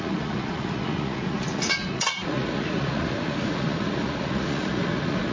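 Steady kitchen background noise with a single short ringing clink of cookware or a utensil about one and a half seconds in.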